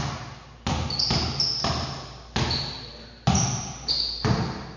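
A basketball dribbled hard on a tile floor, about eight uneven bounces in a bare, echoing room as the player works a step-back move. Several bounces are followed by a brief high squeak.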